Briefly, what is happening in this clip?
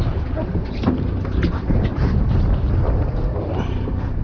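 Charter fishing boat's engine running with a steady low hum. After a cut, wind and sea noise against the hull, with scattered small knocks.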